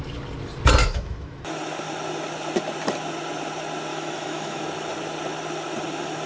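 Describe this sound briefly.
Chicken boiling in a pan on a gas stove: a low rumbling bubbling with two louder surges.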